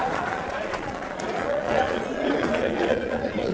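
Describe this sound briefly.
Several people talking over one another at once, with some laughter mixed in.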